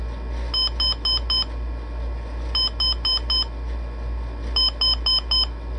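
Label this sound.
alarm clock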